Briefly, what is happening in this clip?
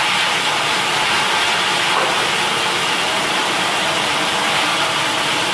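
Automatic horizontal band sawmill (MKS1200) running, its band blade sawing lengthwise through logs with a steady loud hiss and rasp.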